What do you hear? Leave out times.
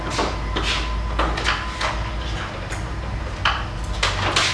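Scattered sharp knocks, steel-tip darts striking a dartboard among them, with a faint steady hum in a workshop.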